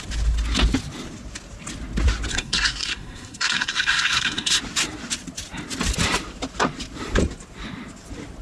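Small metal parts (nuts, washers and screws) faintly clicking against each other and onto a paper towel as they are handled, with the paper rustling about two and a half to four and a half seconds in. Two sharper clicks stand out, about half a second in and about six and a half seconds in.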